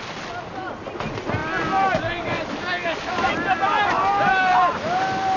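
A group of boys yelling and shouting while thrashing and splashing in water, the overlapping yells building up about a second in, with one long held shout near the end.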